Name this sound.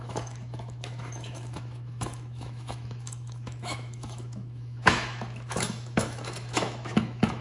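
hand tools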